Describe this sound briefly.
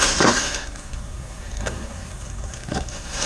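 Plastic bin bags, bubble wrap and wrapping paper rustling and crinkling as hands rummage through a wheelie bin, in irregular bursts with scattered sharp clicks and knocks.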